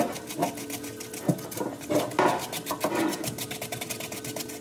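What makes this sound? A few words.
parts washer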